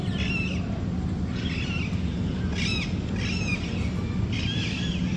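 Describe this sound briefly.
Birds chirping in short, repeated calls over a steady low hum.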